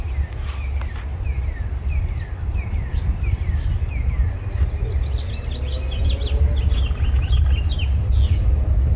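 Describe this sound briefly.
Songbirds singing short phrases of quick descending chirps, repeated several times, over a low steady rumble.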